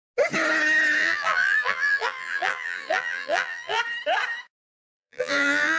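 A high-pitched cackling laugh: a rapid run of short rising cries, about three a second, that cuts off sharply, followed after a brief silence by a long held cry near the end.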